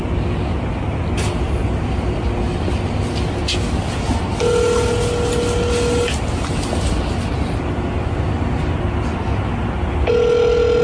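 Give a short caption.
Telephone ringback tone from an outgoing call on speakerphone.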